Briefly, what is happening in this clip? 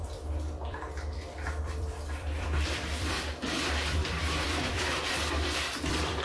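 Rubber-gloved hands scrubbing a garbage can in soapy water in a bathtub.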